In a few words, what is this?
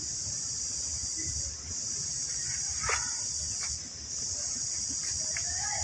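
insects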